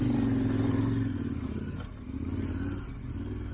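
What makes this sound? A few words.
motorcycle engine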